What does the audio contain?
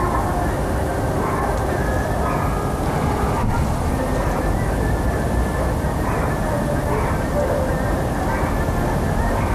Soundscapes > Urban
1st of September 2025 evening sounds. Recorded by SONY ICD-UX512 Stereo dictaphone.
evening, suburbs, suburban, ambience, night